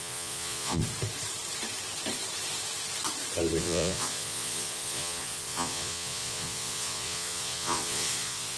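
Chopped tomatoes sizzling in hot oil in an aluminium kadai as a steel slotted spatula stirs them, its edge clicking and scraping against the pan, with a sharp clack about half a second in.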